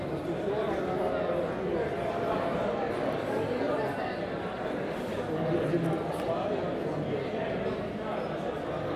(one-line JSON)
{"title": "Politických vězňů, Nové Město, Česko - Ambience in Kantýna restaurant", "date": "2019-07-05 18:34:00", "description": "Busy afternoon in Kantýna restaurant/cantine. People eating, chatting. Dishes and cutlery.\nZoom H2n, 2CH, on table.", "latitude": "50.08", "longitude": "14.43", "altitude": "210", "timezone": "Europe/Prague"}